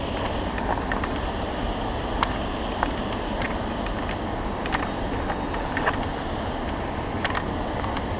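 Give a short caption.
Steady rushing of a river and waterfall, with wind buffeting the microphone, broken by scattered sharp clicks.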